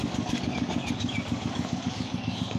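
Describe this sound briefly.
A small engine running steadily at idle, a fast, even low throb.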